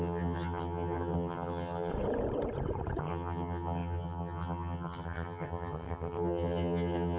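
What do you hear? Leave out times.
Underwater sound of a diver's breathing gear.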